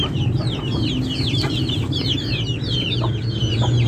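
A flock of young chickens peeping: many short, high, falling chirps, several a second and overlapping, over a steady low hum.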